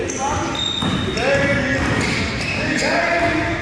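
Gym ambience: basketballs bouncing and indistinct voices echoing in a large hall.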